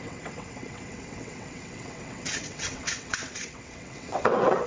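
Pepper mill grinding black pepper: a quick run of short crunchy clicks about halfway through, followed near the end by a short, louder rattle, over a steady background hiss.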